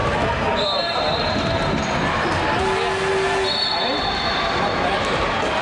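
Basketball stadium din: many voices talking with basketballs bouncing on the hardwood court. Two brief high-pitched squeals, about half a second in and around three and a half seconds in, rise above it, the second one longer.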